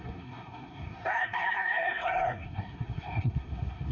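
A rooster crowing once, about a second in, a single call of roughly a second and a half that holds its pitch and then drops at the end.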